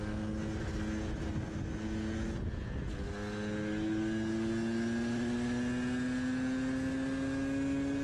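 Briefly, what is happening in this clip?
Sherco 300 two-stroke supermoto engine running hard at road speed, with wind rushing over the microphone.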